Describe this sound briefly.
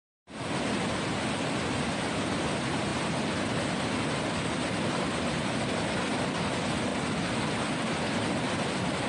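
Rushing water of a small river tumbling over boulders, a steady even rush.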